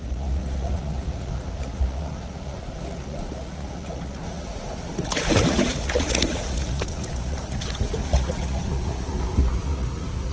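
A hooked spotted bass thrashing and splashing at the surface about five and a half seconds in, over a steady low hum.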